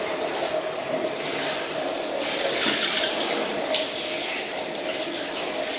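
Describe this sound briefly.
Water spraying from a handheld shower head onto hair over a shampoo basin.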